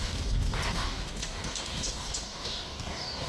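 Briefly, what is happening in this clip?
A black Spanish horse stepping and prancing in place while worked in hand.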